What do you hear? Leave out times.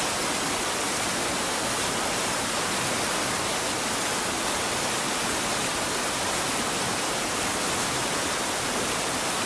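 Water pouring through a sluice gate and crashing white into the pool below: a loud, steady rush.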